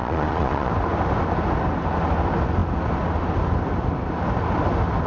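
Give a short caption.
Car engine drone and road noise heard from inside a moving vehicle.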